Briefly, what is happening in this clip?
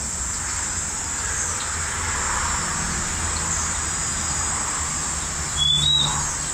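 Steady high-pitched drone of insects, with a bird calling in short rising-and-falling chirps.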